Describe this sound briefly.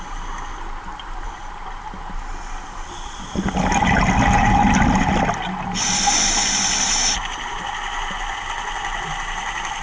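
A scuba diver breathing underwater through an open-circuit regulator.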